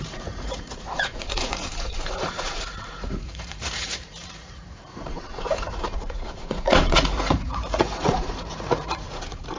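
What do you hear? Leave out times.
A cardboard trading-card blaster box being torn open and handled: tearing and crinkling, with scattered sharp knocks and taps of the box.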